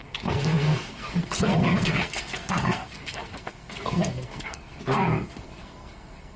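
Two dogs play-fighting, a Caucasian shepherd puppy and a giant poodle, with short bursts of growls and snarls. The bursts are loudest just under two seconds in and stop after about five and a half seconds.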